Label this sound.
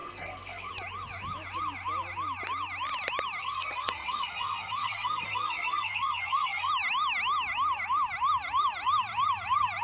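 siren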